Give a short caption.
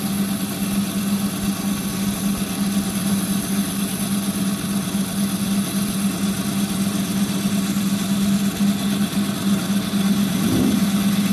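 Gryphon C-40 diamond band saw running steadily with a constant low hum, its diamond wire blade cutting through an acan coral's stony skeleton.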